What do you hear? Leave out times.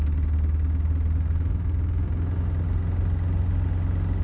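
Kawasaki KLR650's single-cylinder four-stroke engine running steadily at cruising speed, picked up close by a camera mounted on the motorcycle, a strong low drone throughout.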